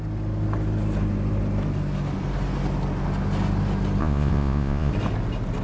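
Pickup truck driving slowly along a sandy dirt track: a steady low engine drone with tyre noise on sand and a few faint clicks.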